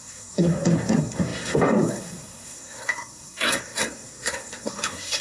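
Heavy steel six-jaw lathe chuck being pushed onto the lathe's backing plate: a run of metal clunks with some ringing, then a few sharp clicks of a wrench on its mounting bolts about three and a half seconds in.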